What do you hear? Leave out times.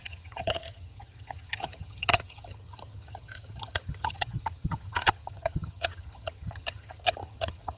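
A large dog chewing and gnawing raw bones, with irregular crunches and sharp cracks as its teeth break the bone.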